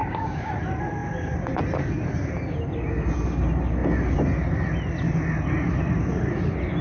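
A rooster crowing at a distance, with other bird calls, over a steady low rumble of open air. A few sharp knocks cut in; the loudest comes about one and a half seconds in.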